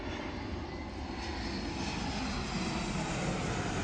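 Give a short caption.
Airbus A321 jet airliner passing low overhead on landing approach.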